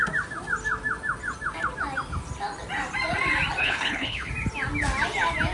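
Caged leafbird singing: a quick run of about a dozen clear whistled notes, each sliding down in pitch, then a dense jumbled warble, then another run of falling notes near the end. A few low knocks come in the middle.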